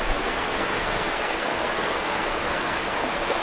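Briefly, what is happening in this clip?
Shallow mountain stream running steadily over rocks, an even rushing of water.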